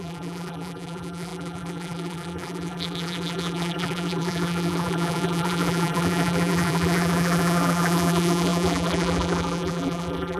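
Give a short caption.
Vintage tractor engines running steadily as they pass along a lane.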